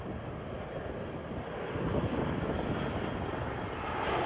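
Jet engines of a B-21 Raider stealth bomber flying low overhead, a dense, steady rumbling roar that grows gradually louder.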